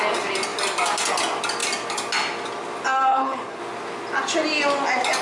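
Wire whisk beating eggs in a stainless steel bowl: rapid metallic clicking and scraping, densest in the first two seconds or so, with a few more clicks near the end.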